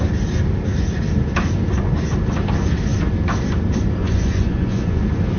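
Handwriting with a pen: a run of short scratchy strokes, irregular and a fraction of a second each, over a steady low room hum.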